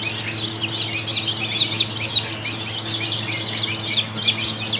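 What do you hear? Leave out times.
A flock of 13-day-old chicks peeping continuously, many short, high, downward-sliding cheeps overlapping. A steady low hum runs beneath.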